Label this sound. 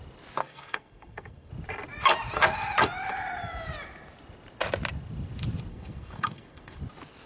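rooster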